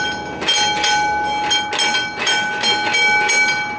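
Railway signal bell ringing in repeated strokes, about two a second at uneven spacing, each stroke leaving a ringing metallic tone. This is typical of a bell warning that a train is due.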